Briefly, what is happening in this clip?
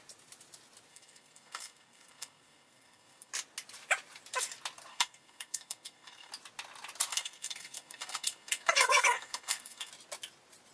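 Fast-forwarded, pitched-up audio of wrench work on a garden tractor: rapid clinks and clicks of steel wrenches and bolts.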